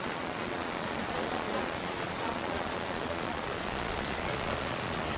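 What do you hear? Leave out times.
Heavy rain pelting a road and pavement, a dense steady hiss.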